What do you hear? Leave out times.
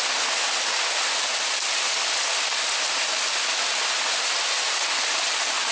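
Steady rain falling: an even hiss with scattered light drop ticks, unchanging throughout.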